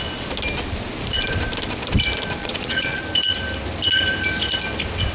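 Small bells tinkling: irregular clusters of light metallic strikes, each ringing briefly at the same few pitches.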